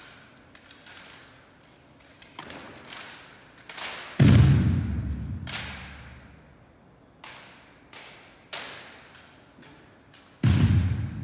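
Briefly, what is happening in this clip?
A rifle drill team handling drill rifles in unison: rifle butts and boot heels striking a hardwood gym floor and hands slapping the rifles, each hit echoing through the big hall.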